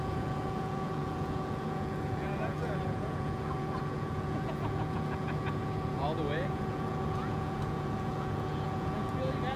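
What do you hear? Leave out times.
A vehicle horn, plausibly the burning school bus's own, sounding continuously in one unchanging tone, with faint crackling and distant voices under it.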